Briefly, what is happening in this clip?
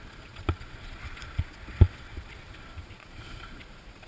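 Snowboard sliding through deep powder snow: a steady hiss of the board through the snow, mixed with low thumps and sharp clicks.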